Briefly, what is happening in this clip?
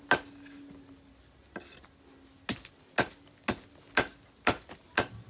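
A heavy curved knife chopping green fodder stalks on a wooden block.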